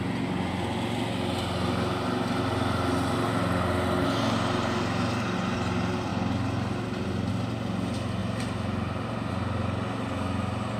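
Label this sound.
motor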